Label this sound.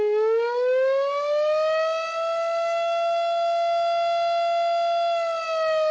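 warning siren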